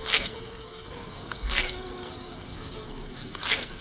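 Tropical forest insects making a steady high drone, with three short hissing rasps about one and a half to two seconds apart.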